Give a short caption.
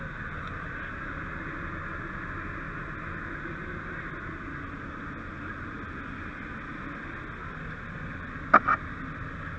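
Steady rushing noise over a low rumble, with a scattering of sharp knocks of gear bumping against the helmet camera or the truck's steel.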